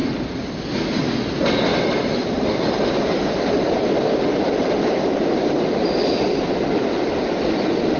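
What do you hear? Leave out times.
IRT subway train of R62A cars pulling into an underground station. A loud steady rumble of wheels on rail swells as the cars come alongside, with a few sharp clicks over the rail joints.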